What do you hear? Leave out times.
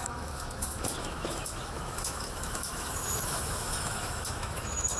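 Outdoor street ambience: a steady rumble of motor traffic, with a few faint, short, high chirps over it.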